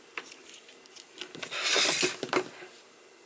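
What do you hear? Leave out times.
Bench handling noise.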